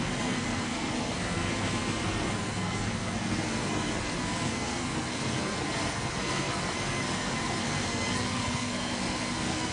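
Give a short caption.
Weber KLE 2000 wide belt sander running: a loud, even machine noise with a steady whine over it.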